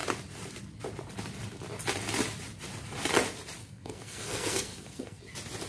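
Bubble-wrap plastic crinkling and rustling as it is pulled off a taped cardboard box, in an irregular run of rustles, loudest right at the start and about three seconds in.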